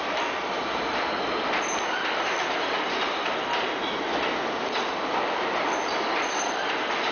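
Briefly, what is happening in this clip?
New York City Subway L train running past on the station track, a steady loud rumble of steel wheels on rails with rail-joint clatter.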